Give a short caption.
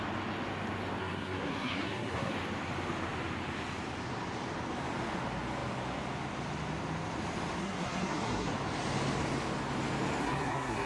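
Urban road traffic passing at the kerbside, with buses, a coach and cars driving by and engine hum and tyre noise.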